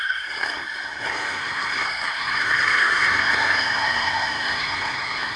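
Motorcycle engine running steadily on the move, with wind rushing over the bike-mounted microphone.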